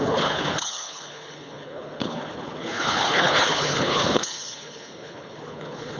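Steel training longswords (feders) striking each other in a bout: several sharp clicks and knocks at irregular intervals, a quick double one near the end, with the reverberant noise of a sports hall.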